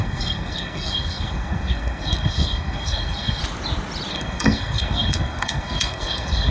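Small birds chirping over and over, with a low background rumble. A few sharp clicks near the end are the loudest sounds.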